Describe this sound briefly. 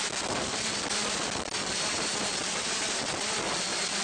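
S550 hexacopter's six brushless motors and propellers whirring in flight, heard from the onboard camera with wind noise on its microphone.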